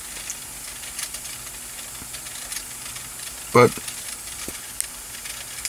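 A pause in speech filled by faint, steady recording hiss, broken by one spoken word about three and a half seconds in and a single sharp click about a second later.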